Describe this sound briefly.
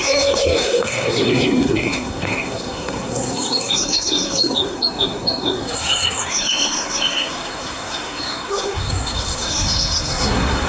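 Small birds chirping and singing in short, repeated high trills, on and off throughout, over a steady outdoor background hiss.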